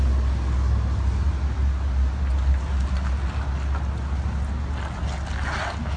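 Lifted Chevrolet Silverado pickup driving slowly past on wet pavement: a steady low engine rumble with tyre hiss. About five and a half seconds in, a louder hissing rush comes as its tyres roll through standing water.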